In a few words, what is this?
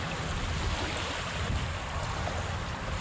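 waves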